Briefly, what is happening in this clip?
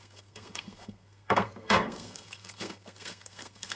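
Slime being played with by hand.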